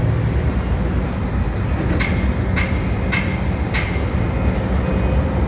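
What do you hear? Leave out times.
Construction-site machinery.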